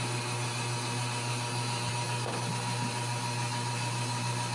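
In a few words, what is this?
machine hum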